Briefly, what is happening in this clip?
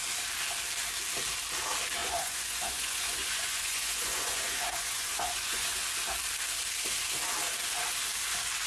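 Raw rice and mixed vegetables frying in a non-stick pan as a wooden spatula stirs them. A steady sizzle runs under repeated short scrapes of the spatula.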